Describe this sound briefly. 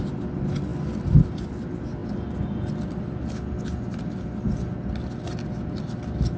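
Stiff printed cardstock of a paper finger puppet being folded and handled: scattered crinkles, taps and creasing clicks over a faint steady hum.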